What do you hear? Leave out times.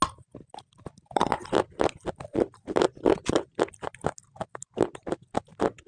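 A person biting and chewing a hard, chalk-like block close to the microphone. Spells of dense crunching alternate with a few quieter pauses.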